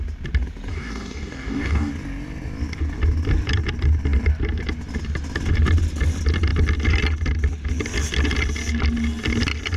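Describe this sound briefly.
Yamaha YZ250 two-stroke motocross bike engine running as it is ridden, the loudness rising and falling, with many short knocks and a heavy low rumble on the helmet-mounted camera.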